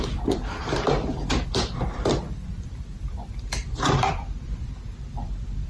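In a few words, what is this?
cardboard box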